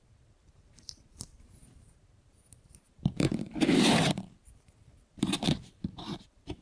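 Hand work on small plastic model parts: a few sharp clicks, about three and a half and five and a half seconds in, with short scraping sounds after each.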